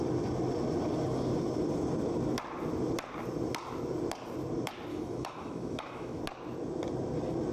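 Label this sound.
hammer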